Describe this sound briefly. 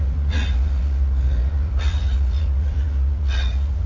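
A woman's heavy, rhythmic breathing during Russian twists.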